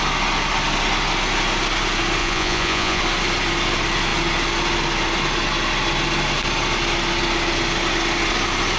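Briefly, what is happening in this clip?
A 1996–2000 Honda Civic's four-cylinder engine idling steadily.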